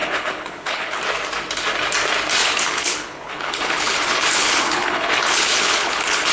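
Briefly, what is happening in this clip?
Popped popcorn sliding out of a bowl and dropping into a toilet bowl, a dry rustle of many small light taps and patters as the pieces hit the ceramic and the water.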